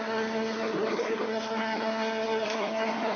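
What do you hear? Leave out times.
Swing bridge turning open, its drive machinery giving a steady mechanical hum with a constant pitch.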